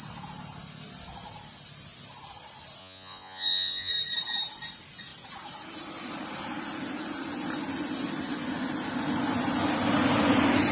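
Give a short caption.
Insects trilling in a steady, high-pitched drone.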